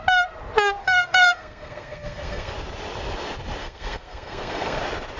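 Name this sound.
freight train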